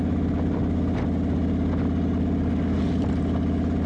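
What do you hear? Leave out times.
Motorcycle engine running steadily under way, heard from the bike itself.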